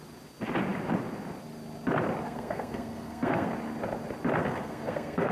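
Gunfire in a city street: about six sharp shots, roughly a second apart, each followed by a short echo.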